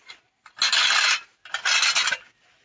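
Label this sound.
toy tractor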